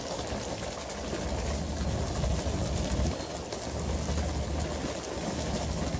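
Fishing boat's engine running with a steady low hum under a constant hiss of rushing water and spray along the hull.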